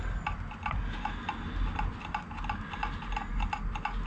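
Light, fairly regular clicking of a hand tool, about three or four clicks a second, as the banjo bolt on a motorcycle's clutch slave cylinder is wound out.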